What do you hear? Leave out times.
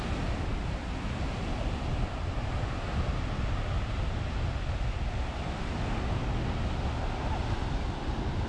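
Strong wind buffeting the microphone in a steady low rumble, over the wash of surf on the beach.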